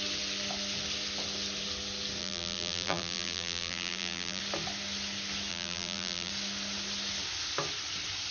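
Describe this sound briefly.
Sliced onion, celery and red bell pepper sizzling in a frying pan as a wooden spoon stirs them, with scattered clicks of the spoon against the pan.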